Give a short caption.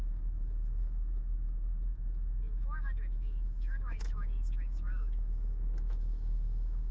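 A car's engine running with a steady low rumble, heard from inside the cabin.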